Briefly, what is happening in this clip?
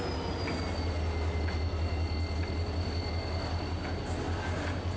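Norfolk Southern diesel locomotive and its freight train rolling past, with a steady low engine rumble and wheel flanges squealing in thin high tones that slowly rise and fall.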